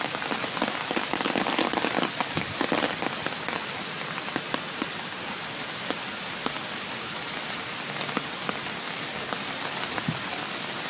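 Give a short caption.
Heavy rain falling steadily on a gravel path and puddles.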